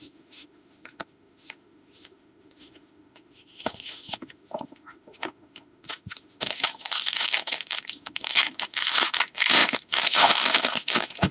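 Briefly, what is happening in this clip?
Plastic trading-card packaging being torn open and crinkled by hand, in two long spells.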